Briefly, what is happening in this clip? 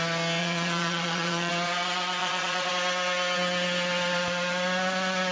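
Fantic supermoto's single-cylinder two-stroke engine held at high revs with a steady, unchanging note.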